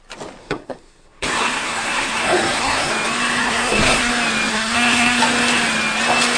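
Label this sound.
shop vacuum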